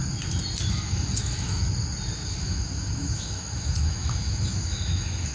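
Steady high-pitched insect chorus, over a low rumble, with a few sharp clicks about half a second in.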